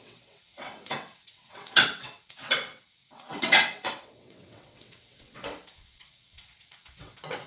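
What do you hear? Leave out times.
Vegetable dosa sizzling in a hot pan while a metal spatula scrapes and clinks against the pan.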